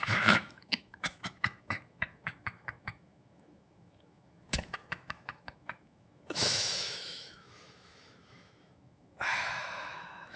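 A man laughing hard: a run of quick breathy laugh pulses, about four a second, and a second shorter run about four and a half seconds in. Then come two long wheezing gasps for breath.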